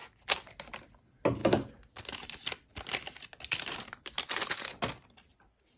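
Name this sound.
card pack wrapper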